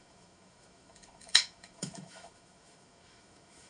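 Scissors snipping through a peacock feather's quill: one sharp snip about one and a half seconds in, followed by a fainter click.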